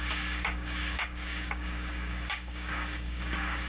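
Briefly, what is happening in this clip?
Fisher System 8700 amplifier putting a steady mains hum with faint hiss through its speakers, which the owner traces to the phono input left open circuit.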